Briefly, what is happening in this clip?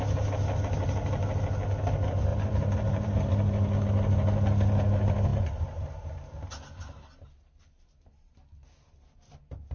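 Belt-driven metal meat grinder running with a steady motor hum while Oreo cookies are fed in and ground.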